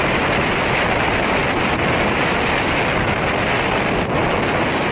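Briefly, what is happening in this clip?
Loud, steady rush of wind and wheel-on-rail noise from a train running at speed, heard from its open door, with wind buffeting the microphone.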